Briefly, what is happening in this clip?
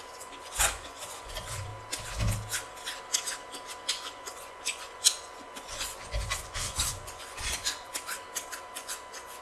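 Close-miked chewing and crunching of a fried chicken sandwich and French fries, with many small wet mouth clicks, in four spells of heavier chewing. A faint steady high tone runs underneath.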